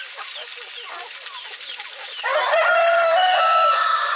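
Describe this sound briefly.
Chicken flock clucking.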